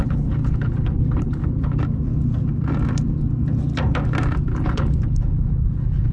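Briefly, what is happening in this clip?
Small clicks and taps as a leaking fuel drain valve is unscrewed by hand from the underside of a light aircraft's wing and a new valve is fitted in its place.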